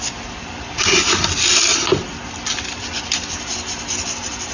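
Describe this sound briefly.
Kitchen handling sounds.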